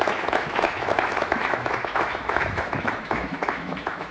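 Congregation clapping in applause, the clapping thinning out near the end.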